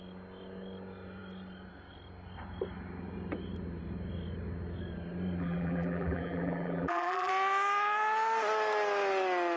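Sport motorcycle engine at track speed: a low, steady drone growing louder as it approaches, with two sharp ticks about two and a half and three seconds in. Then a louder, high-revving engine note rises in pitch and falls away as the bike passes close by.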